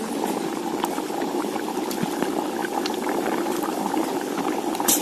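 Chicken curry gravy bubbling at a rolling boil in a large metal pot over a wood fire: a steady, dense bubbling. A sharp click about five seconds in.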